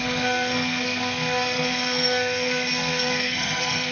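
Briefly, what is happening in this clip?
CNC router spindle whining at a steady pitch as its bit carves a relief pattern into a wooden door panel, with the hiss of the cutter chipping through the wood.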